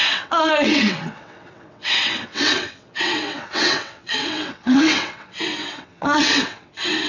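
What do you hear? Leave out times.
A woman sobbing and gasping in distress.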